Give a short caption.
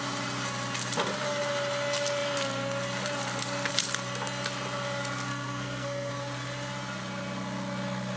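5-tonne JCB mini excavator's diesel engine and hydraulics running steadily while its Scorpion S750 root grab pulls tree roots from the ground.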